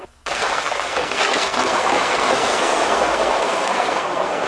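Water rushing and splashing, a steady hiss with no motor tone in it. The sound drops out briefly just after the start.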